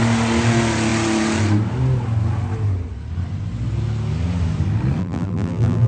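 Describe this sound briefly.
Demolition-derby van engines revving, their pitch rising and falling again and again as the vans drive around the arena.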